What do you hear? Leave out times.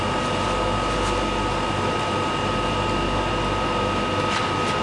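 Steady background hum with several fixed tones, like a fan or air conditioner running, at an even level throughout.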